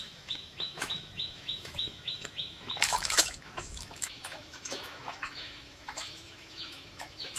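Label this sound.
plastic packet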